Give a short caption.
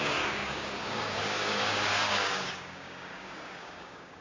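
Road traffic.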